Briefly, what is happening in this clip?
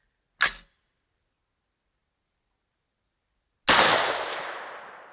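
A single .223 shot from an unsuppressed AR-15 with an 18-inch barrel, loud and sudden.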